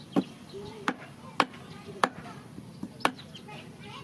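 Large kitchen knife chopping raw chicken feet on a wooden cutting board: a series of sharp chops, about five strong strokes, each roughly half a second to a second apart.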